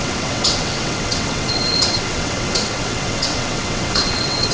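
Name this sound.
ticking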